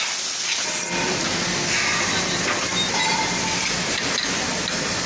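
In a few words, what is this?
compressed air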